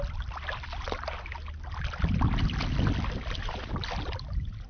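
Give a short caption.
Water splashing and sloshing as a hooked ray thrashes in shallow water while being landed.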